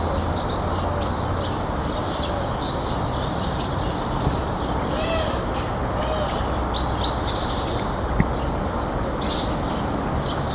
вулиця Шмідта, місто Костянтинівка, Donetsk Oblast, Украина - Птицы среди руин
Щебет птиц в поросших кустами остатках зданий
Звук:
Zoom H2n
Donetsk Oblast, Ukraine, October 2018